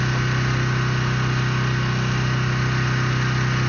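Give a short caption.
Small gas engine of a pressure washer running at a steady hum.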